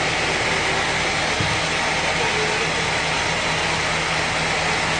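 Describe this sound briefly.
Band sawmill machinery running steadily, a loud even mechanical noise.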